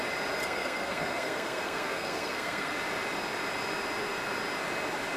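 Steady whooshing hum with a faint constant high whine from a Metrowagonmash 81-765.4 metro train standing at the platform with its doors open.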